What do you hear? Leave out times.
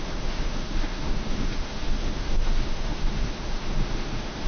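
Water trickling and splashing in a bass boat's livewell as bass are lifted out with a fish gripper, with a steady low rumble underneath.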